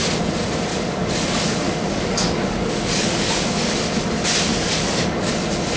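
Steady hum of bench test instruments' cooling fans, with a few short clicks from front-panel buttons being pressed on a lock-in amplifier, about a third of the way in and again past the middle.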